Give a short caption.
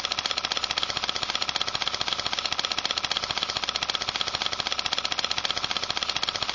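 Cine film projector running: a steady, rapid mechanical clatter of the film being pulled through the gate, unbroken throughout.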